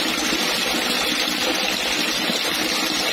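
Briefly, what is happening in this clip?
Heavy falling water splashing onto water without a break, a steady rushing hiss like a hard downpour.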